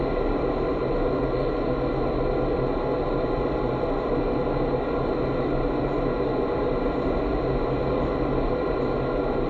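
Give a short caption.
iFLY indoor vertical wind tunnel running at flying speed: a loud, steady rush of air through the flight chamber, with several steady fan tones humming under it.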